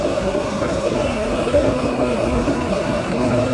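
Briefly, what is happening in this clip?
Hot air rework gun blowing steadily, with a steady whine underneath.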